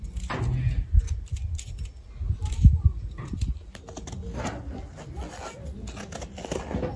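Broccoli florets being cut off the stalk with a small hand-held knife: light, crisp snaps and rustles at irregular intervals.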